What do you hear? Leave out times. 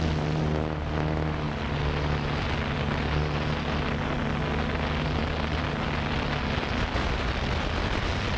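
Quadcopter's electric motors and propellers whirring, heard from the camera mounted on the drone itself. Several steady whining tones sit over a low hum, their pitch gliding up and down as the motor speeds change.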